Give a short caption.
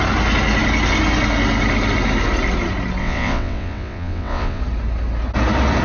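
Heavy diesel engines of a Hyundai dump truck and a LiuGong crawler bulldozer running hard under load as the dozer pushes the mud-stuck truck.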